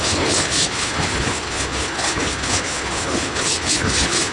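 Paintbrush scrubbing paint onto canvas in brisk back-and-forth strokes, about four a second, in a few runs with short pauses between them.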